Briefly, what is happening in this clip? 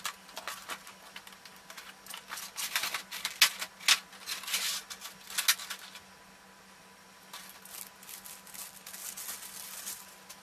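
Cardboard figure box and clear plastic blister tray being handled and opened.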